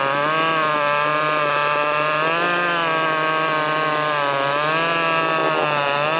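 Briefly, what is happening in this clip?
Ported Poulan S25 AV two-stroke chainsaw at full throttle cutting through a log.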